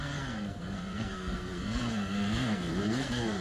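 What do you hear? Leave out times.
Enduro dirt bike engine revving up and down as it climbs a steep dirt slope, the pitch rising and falling again and again and the sound getting louder as the bike draws near.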